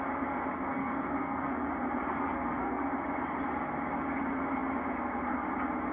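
A sportfishing boat's engine running with a steady drone, mixed with wind and sea noise. A brief falling tone comes near the end.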